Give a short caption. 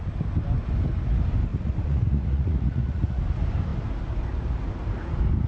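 City street traffic.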